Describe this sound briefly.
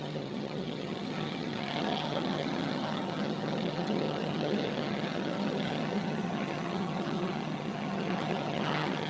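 Pressure washer running steadily while a rotary surface cleaner's spinning jets spray water onto concrete.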